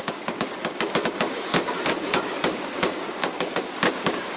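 Fireworks display: a rapid, irregular string of sharp bangs and pops from aerial shells bursting, about five reports a second.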